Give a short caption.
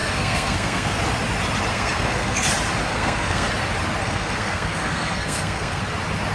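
Steady engine hum and road noise from inside a large vehicle's cab moving slowly in heavy highway traffic.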